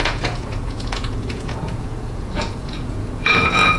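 A steel floor jack being let down under a vehicle's front suspension, with faint clicks and creaks. About three and a half seconds in comes a sharp metallic clank that rings briefly as the long steel jack handle is pulled from the jack.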